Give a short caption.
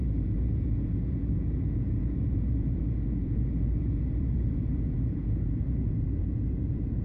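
Airliner cabin noise: a steady, loud rumble of jet engines and rushing airflow heard from inside the passenger cabin, with a faint steady high tone above it, during the descent on approach to landing.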